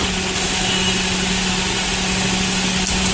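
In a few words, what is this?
plastic bottle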